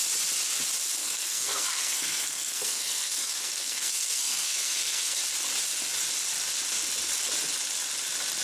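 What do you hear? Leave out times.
Chopped onion and green bell pepper sizzling in hot oil in a nonstick pan while being stirred with a wooden spatula: a steady, loud frying hiss.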